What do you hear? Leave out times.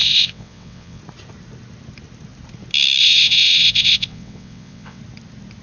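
Male poison dart frog calling.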